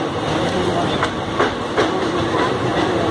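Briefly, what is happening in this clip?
Running noise of a passenger train coach heard from its open door: a steady rumble of wheels on the rails.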